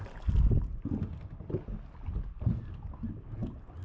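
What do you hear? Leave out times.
Wind buffeting the microphone and water slapping against a small boat's hull, in uneven gusts and slaps.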